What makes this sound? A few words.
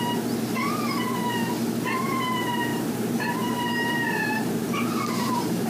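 cat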